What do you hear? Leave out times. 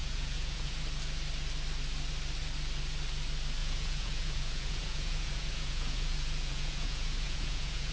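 Steady, even hiss with a low hum underneath.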